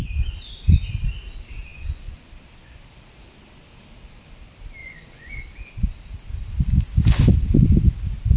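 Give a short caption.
Insects chirring steadily in a high, fast-pulsing trill, with short bird chirps now and then.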